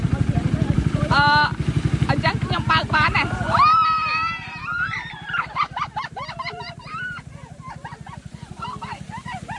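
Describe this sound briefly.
Small motor boat engine running steadily with a fast, even beat, driving a pump that sprays canal water through two upright pipes onto the banks.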